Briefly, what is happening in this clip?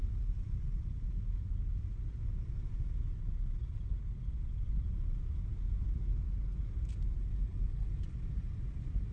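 Steady low rumble of motor traffic crawling through a dense jam of motorbikes.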